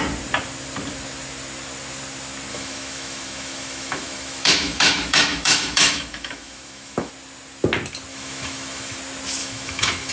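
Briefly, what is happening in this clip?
Hammer blows on the steel lower control arm and new ball joint of a Ford F-150 while the ball joint is being driven into the arm.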